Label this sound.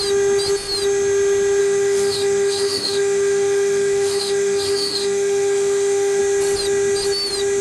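CNC router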